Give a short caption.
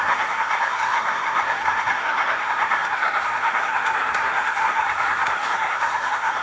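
Brass model CPR P2 2-8-2 Mikado steam locomotive running along the track: a steady mechanical whirr of its motor and gearing, with a constant whine near 1 kHz and the wheels rolling on the rails.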